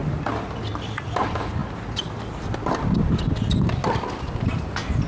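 Tennis ball bounced on a hard court before a serve, then sharp racket hits as the point is played, each a single crisp knock, a few at a time with gaps between. A low rumble comes in underneath from about three seconds in.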